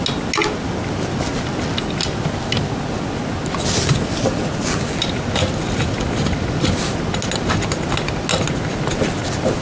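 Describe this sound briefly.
Irregular small clicks and light taps from hands working a plastic 80 mm computer fan: pressing rubber isolation pads onto it, handling its lead and fitting it into a radio transceiver's metal chassis.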